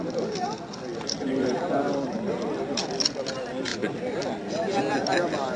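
Voices talking in the background, with a few short metallic clinks from an iron chain and wrist manacles being handled.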